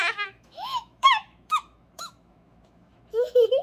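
A young girl's laughter tailing off, then a few short, high, rising vocal squeals over the next second and a half. A lower vocal sound follows near the end.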